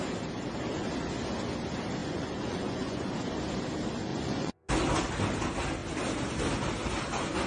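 Hailstorm: a steady rush of wind-driven hail and rain with many small hailstone impacts. The sound cuts out for a moment about four seconds in, then goes on a little louder.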